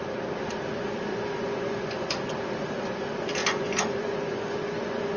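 A few light metallic clicks, a small one about two seconds in and a short cluster around three and a half seconds in, as the loosened picker is lifted off the embroidery machine's rotary hook assembly. A steady hum runs underneath.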